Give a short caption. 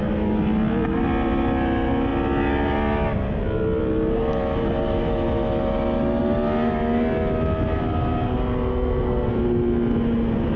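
Yamaha MT-10's crossplane inline-four engine heard from on board while riding, its note climbing and falling through the bends, with several drops in pitch at gear changes, over steady wind rush.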